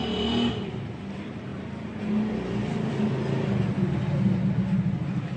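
Refrigerator compressor running with a steady hum, its suction drawing cleaning fluid through the fridge's capillary tube to flush it. The sound cuts off suddenly near the end.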